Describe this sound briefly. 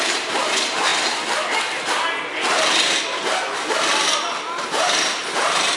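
Pneumatic impact wrenches whirring and rattling in short bursts as the lug nuts are run onto the race car's new wheels during a fast tire change, with voices around them.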